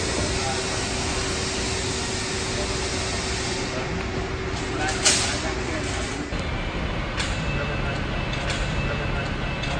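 Ambience of a large car workshop: a steady hum over a noisy background, with indistinct distant voices and a sharp click about halfway through.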